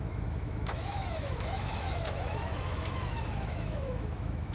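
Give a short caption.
Tow truck engine running steadily with a low rumble under load.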